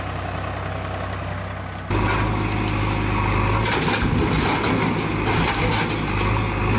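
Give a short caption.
Engine idling with a steady, evenly pulsing low throb.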